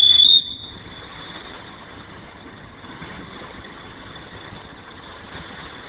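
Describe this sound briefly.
Shogun Blazin' Fire ground fountain firework going off.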